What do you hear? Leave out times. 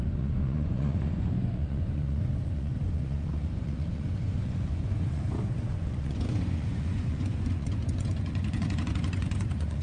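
A parade of motorcycles, mostly Harley-Davidson V-twins, passing one after another at low speed, their engines making a continuous low sound with no break.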